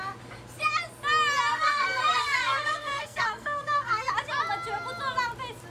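Several young women talking and exclaiming excitedly in high voices, often over one another, with a steady low hum underneath.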